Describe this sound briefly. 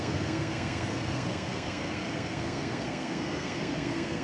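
Boeing 777's twin jet engines at taxi power: a steady rumble and hiss with a low hum running through it.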